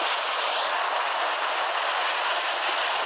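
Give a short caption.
Muddy floodwater rushing over a paved forecourt and street, a steady loud wash of water noise. A few sharp knocks stand out.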